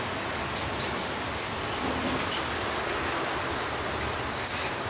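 Water at a full rolling boil in a homemade riveted metal mug over an alcohol stove: a steady bubbling hiss with scattered small pops.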